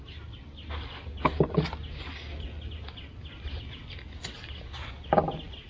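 Light knocks and clunks of camping cook gear being handled and set down on a wooden picnic table: a few about one and a half seconds in and one near the end. Birds chirp faintly in the background.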